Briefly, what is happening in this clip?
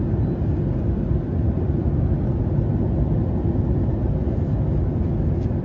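Steady low rushing noise inside the economy cabin of a Boeing 737-900ER, with a few faint rustles of paper cards being handled.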